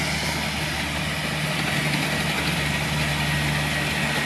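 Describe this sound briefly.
Diesel engine of a Kubota DC70 rice combine harvester running steadily.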